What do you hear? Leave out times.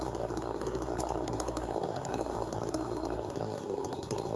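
Gas-powered two-stroke chainsaw running steadily while bucking a log into firewood blocks.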